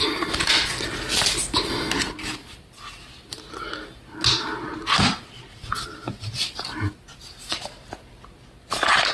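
Scattered clicks and knocks from a Glock pistol and its polymer CAA Roni conversion kit being handled. The sharpest knocks come about half a second in and twice around four and a half seconds in, with faint rustling between them.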